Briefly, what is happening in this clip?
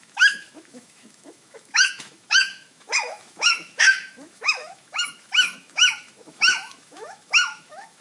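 Puppies yipping in short, high-pitched yelps.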